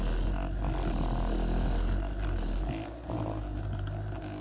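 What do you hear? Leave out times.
Percussion massage gun running with its head pressed into the sole of a bare foot: a steady low motor hum.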